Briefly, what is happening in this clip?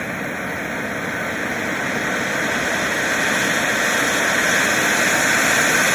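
Black Cat Titanium Fountain firework jetting sparks with a steady rushing hiss.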